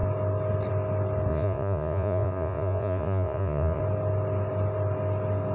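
Steady electrical hum with a constant mid-pitched tone, and a light click about once a second as spring onions are cut into a bowl of batter.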